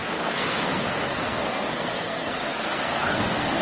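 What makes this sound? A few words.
ocean surf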